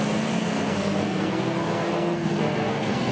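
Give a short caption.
Engines of several small speedway race cars running together around a dirt oval, their pitches sliding up and down as the drivers accelerate and lift through the turns.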